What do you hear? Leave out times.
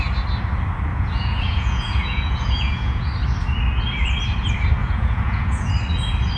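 Small birds chirping and twittering over and over, over a steady low hum.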